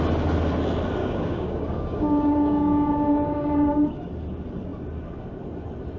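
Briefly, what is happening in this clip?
Narrow-gauge train running with a steady rumble of wheels and engine.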